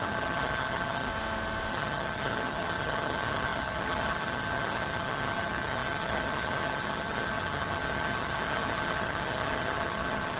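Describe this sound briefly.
Electric motor and propeller of a 900mm Popwing FPV flying wing running at steady throttle in flight: a steady whine of several fixed tones over a constant rushing hiss.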